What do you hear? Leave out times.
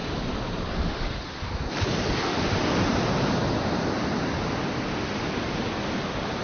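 Sea surf washing and foaming over a shallow reef flat around the wading angler's legs, with wind buffeting the microphone.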